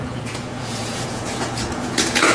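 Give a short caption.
A cardboard shipping box being handled and opened with a pin: a few scattered sharp clicks and scrapes of cardboard.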